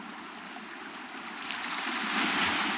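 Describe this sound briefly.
Small ocean waves breaking and washing up a sandy beach.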